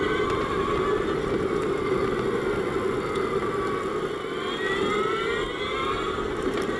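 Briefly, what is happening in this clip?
On-board sound of a DevBot electric race car at speed.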